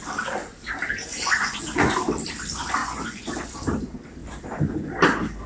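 Water from a sink spray hose running and splashing into a ceramic wash basin, coming and going unevenly, with a sharper knock about five seconds in.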